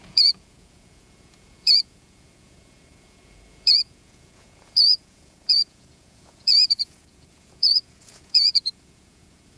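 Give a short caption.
Killdeer calling.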